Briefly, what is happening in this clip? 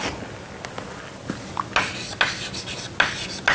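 Chalk writing on a chalkboard: quick runs of short tapping and scratching strokes as letters are written out.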